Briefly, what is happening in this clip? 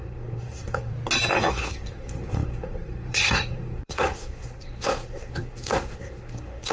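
Chef's knife cutting through an onion and knocking on a cutting board.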